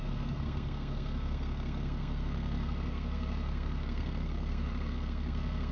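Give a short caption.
6.7 Cummins turbo-diesel idling steadily, with the exhaust routed out the rear tailpipe and the hood stack shut off.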